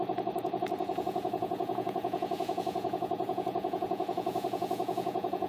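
A motor running steadily, a pitched hum with a fast, even throb, with a few light plastic clicks near the start.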